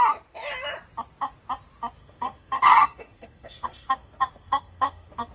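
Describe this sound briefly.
Hen clucking and cackling.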